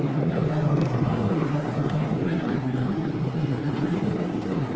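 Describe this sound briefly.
Small gasoline engines of Tomorrowland Speedway ride cars running steadily as the cars drive around the track.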